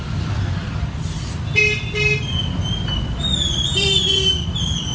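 Two short vehicle-horn toots about two seconds in, followed by a longer, higher wavering horn tone, over a steady low rumble.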